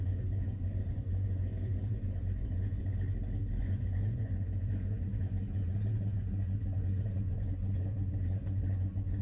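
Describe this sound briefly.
1968 Chevelle SS big-block V8 starting.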